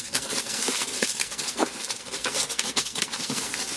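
Tape-wrapped plastic shipping mailer being torn open by hand, with uneven crackling and rustling and many sharp little clicks.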